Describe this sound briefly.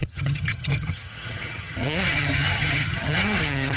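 Off-road race vehicle's engine revving hard and easing off again and again, its pitch rising and falling as it is driven flat out over a rough dirt trail. Occasional knocks and rattles from the rough ground and from brush hitting the vehicle.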